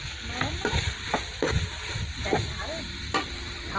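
Metal ladle stirring pork and curry paste in an aluminium pot, clinking sharply against the pot several times over a steady frying sizzle.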